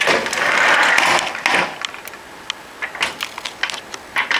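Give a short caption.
Close handling noises: scattered light clicks and taps.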